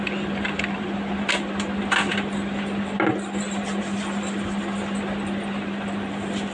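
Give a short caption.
A steady low hum with about five short, sharp clicks and taps of small objects being handled.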